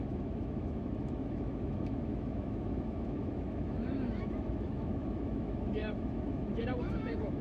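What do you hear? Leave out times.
Steady running noise of a car idling, heard from inside the cabin, with short, quiet bits of voices now and then.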